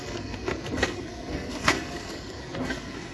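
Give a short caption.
SPM-80 sauce sachet packaging machine running.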